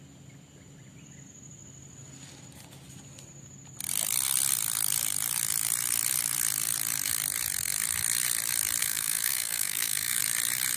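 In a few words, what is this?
fishing reel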